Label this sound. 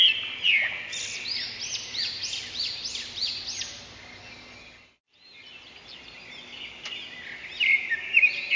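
bird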